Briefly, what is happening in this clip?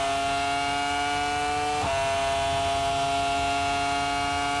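Onboard sound of a 2004 Jordan Formula 1 car's Ford Cosworth V10 at racing speed, its pitch climbing through the gears on the straights and dropping away under braking for corners.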